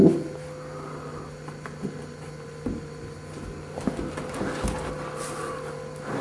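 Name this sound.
dog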